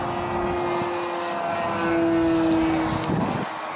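ParkZone VisionAire RC plane's electric motor and propeller whining steadily overhead, swelling louder about two seconds in and then easing off. A brief low rumble comes just after.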